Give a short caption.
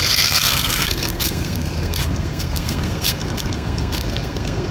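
A cat eating wet food from a foil tray: scattered small wet clicks and smacks of chewing and licking.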